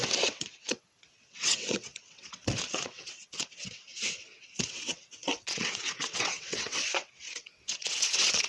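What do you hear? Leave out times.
Cardboard shipping box being opened by hand: flaps pulled and torn.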